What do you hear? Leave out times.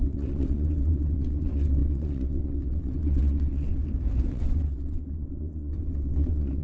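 Vehicle driving on a rutted dirt road, heard from inside the cab: a steady low rumble of engine and tyres, with occasional light knocks and rattles.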